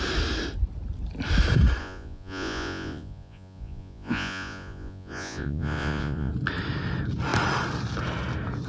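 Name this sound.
breathing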